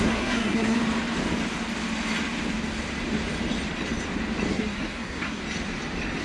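Pacific National NR-class diesel-electric locomotives NR121 and NR108 passing, their engines making a steady drone that eases slightly as they move away. Steel wheels clatter over the rail joints.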